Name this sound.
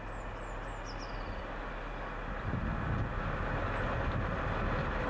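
freight train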